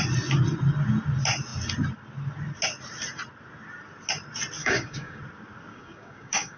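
Kitchen knife slicing raw mango into strips, the blade knocking sharply on the cutting surface about ten times at an uneven pace.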